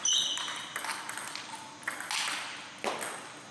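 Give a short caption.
Table tennis ball clicking back and forth, struck by paddles and bouncing on the table, in a quick uneven patter of sharp ticks through the rallies.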